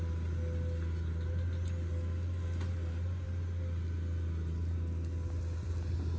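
Komatsu hydraulic excavator's diesel engine running steadily under working load while the bucket digs and the arm swings: a heavy low drone with a steady higher whine above it.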